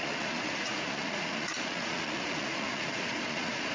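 Steady fan-like whirring noise, with two light metallic clicks about a second apart near the start, as a utensil touches the stainless steel cooking pot.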